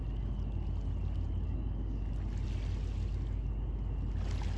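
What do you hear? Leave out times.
Steady low rumble of a passing car ferry under way across calm water.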